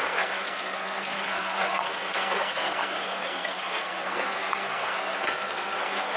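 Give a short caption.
Small training motorboat's engine running steadily at low speed, with water rushing and splashing against the hull and occasional knocks as it meets the waves.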